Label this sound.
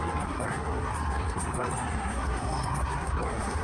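dog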